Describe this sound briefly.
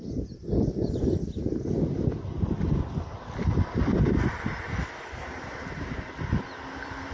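Wind buffeting the microphone in irregular gusts, loudest in the low end, with short lulls between gusts.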